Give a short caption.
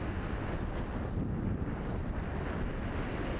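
Steady wind rush buffeting the microphone of a camera mounted on a Multiplex EasyGlider radio-controlled foam glider in flight, with no clear motor tone.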